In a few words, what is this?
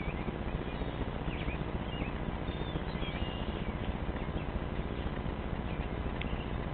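birds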